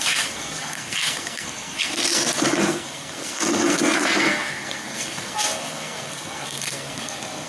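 Crunchy snack being bitten and chewed close to the microphone: irregular crisp crunches and clicks, the loudest stretches about two and three and a half seconds in.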